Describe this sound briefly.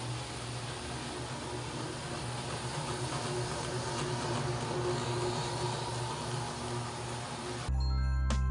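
Electric rotary floor machines, one of them an HG Grinder, running steadily as their pads scrub stripper solution across vinyl composition tile to take off the old wax. The sound is a steady motor hum with a wet scrubbing hiss.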